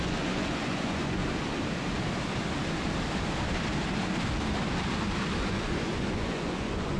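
Wind buffeting the camera microphone: a steady rushing hiss over an uneven, rumbling low end that rises and falls.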